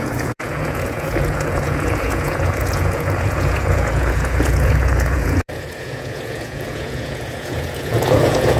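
Peanuts in sugar syrup bubbling at a steady boil in a stainless steel pot, the syrup boiling down to candy-coat the nuts. Near the end a spoon stirs through the thickening mixture with a few scrapes and knocks against the pot.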